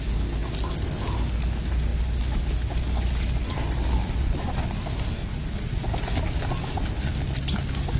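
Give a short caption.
Newborn rabbit kits squirming and scrabbling against their mother and the plastic mat as they nurse, with faint irregular clicks and rustling.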